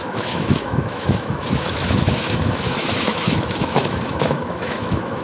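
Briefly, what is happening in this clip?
Crinkling and rustling of a pile of twist-wrapped Eclairs sweets in shiny plastic wrappers, shuffled and spread by hand on a tabletop. The crinkling comes in uneven surges, with faint ticks as sweets knock together.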